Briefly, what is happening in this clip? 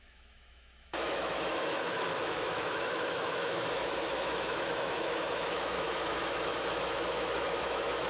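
Jarcrac Dual tracked forwarder's engine running steadily while its loader crane lifts and swings logs onto the pile.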